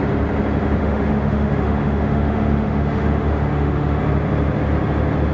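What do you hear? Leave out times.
Bus engine running steadily under way, heard from inside the passenger cabin, with a low, regular throb.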